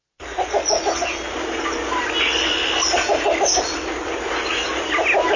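Least bittern calling: three bouts of a low, rapid coo-coo-coo, each of four or five notes, with fainter higher chirps behind.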